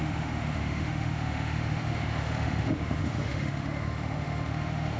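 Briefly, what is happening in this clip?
VST Shakti MT 180 mini tractor's diesel engine running steadily while driving a thresher.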